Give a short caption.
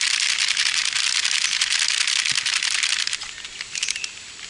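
Plastic and foil MRE ration pouches crinkling and rustling as they are handled and torn open, with scattered clicks and birds chirping now and then.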